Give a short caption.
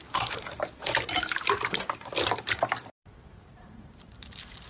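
Hands pressing and squishing clear, water-like slime, giving rapid irregular wet squelches, pops and clicks.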